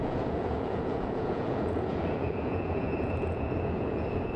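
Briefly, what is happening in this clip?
Budd R32 subway train departing and running into the tunnel with a steady rumble.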